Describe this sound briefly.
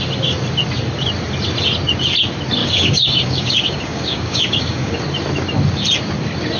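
Day-old chicks peeping: many short, high cheeps that keep coming all through.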